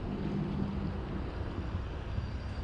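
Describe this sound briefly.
Wind rushing over a chest-mounted action camera's microphone during a bicycle ride, with tyre and road noise and car traffic.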